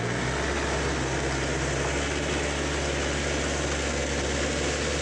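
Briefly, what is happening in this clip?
Farm tractor engine running steadily under load as the tractor tills a flooded rice paddy.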